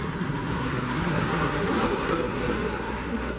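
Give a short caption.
Diesel coach buses running past on the road, with the engine note rising and falling, among passing cars and motorcycles.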